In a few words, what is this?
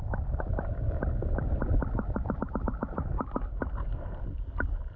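underwater camera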